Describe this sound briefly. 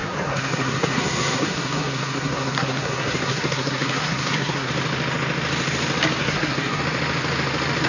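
Diesel power pack of a hydraulic static pile driver running steadily under load, driving the hydraulic jacks that press the pile into the soil.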